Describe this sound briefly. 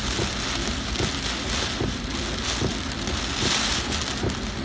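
Heavy rain falling on a car's roof and windshield, heard from inside the moving car over a steady low rumble of the car and its tyres on the wet road.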